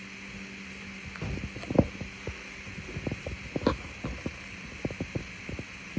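Irregular soft, low thumps, mostly from about a second in, over a steady low hum.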